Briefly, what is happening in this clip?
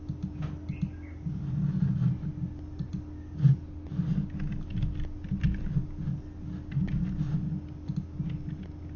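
Computer keyboard keystrokes and mouse clicks, scattered and irregular, over a low steady electrical hum.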